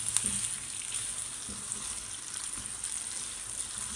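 Chicken and potato chunks sizzling steadily in hot oil in a wok, stirred with a spatula that knocks and scrapes lightly against the pan now and then.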